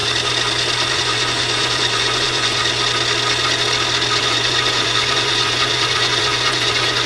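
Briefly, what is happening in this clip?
A 1950s Logan turret lathe runs at about 100 RPM with a loud, steady motor hum while a geometric die head cuts a 1/2-20 thread on half-inch bar stock.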